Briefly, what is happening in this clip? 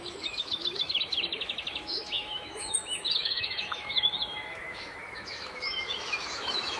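Several songbirds singing and calling over a faint steady background.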